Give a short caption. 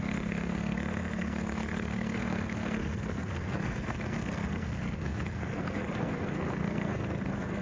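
Go-kart engine running at speed, heard close up from onboard.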